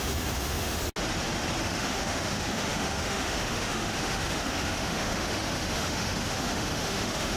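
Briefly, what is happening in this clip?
Rhine Falls: a steady rushing of heavy falling and churning river water.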